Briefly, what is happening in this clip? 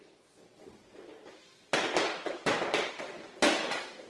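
Hockey pucks clattering and scraping over hard plastic floor tiles as they are gathered and pushed along with a hockey stick: many sharp knocks and scrapes in irregular runs.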